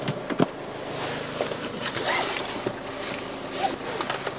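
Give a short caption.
Handling noise inside a parked car: scattered rustling, light knocks and clicks.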